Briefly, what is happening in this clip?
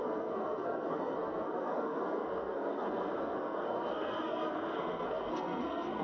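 Steady road and engine noise inside a car travelling at highway speed, picked up by its dashcam.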